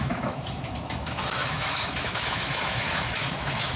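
Dry farro grains pattering in a quick, irregular crackle of small taps as they are poured from a bag into a pot of boiling water.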